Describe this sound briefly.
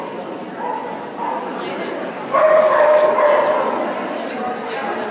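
A dog yipping and barking as it runs an agility course.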